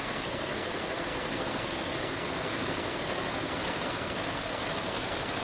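Multi-head industrial embroidery machine running, its needle heads stitching in a fast, steady mechanical rattle.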